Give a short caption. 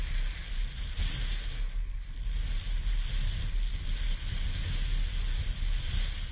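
Strong wind buffeting the action camera's microphone, a low rumble under a steady hiss of wind-blown sand.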